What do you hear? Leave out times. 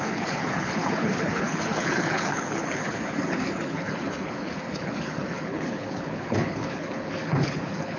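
A Range Rover drives slowly past and pulls up, over steady outdoor background noise with low voices.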